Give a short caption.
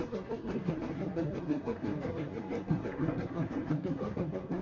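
A 1920 steam locomotive running along the track, heard from its front pilot: a steady rumble and clatter of wheels on rail.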